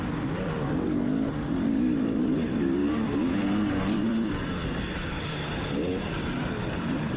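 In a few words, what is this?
dirt bike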